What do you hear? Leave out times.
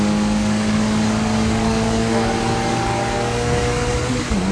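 Mazda MX-5 race car's engine heard from inside the cockpit, held at steady high revs for long stretches at racing speed.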